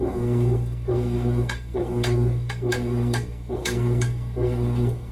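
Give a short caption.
A washing machine running in another room.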